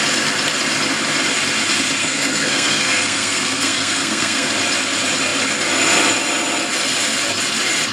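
Boxford lathe running under power with its tool taking a turning cut: a steady motor and gear hum under a hiss of cutting. The higher cutting hiss eases off near the end.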